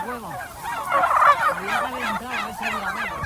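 A flock of white domestic turkeys calling, with many overlapping, rapidly warbling calls, thickest about a second in.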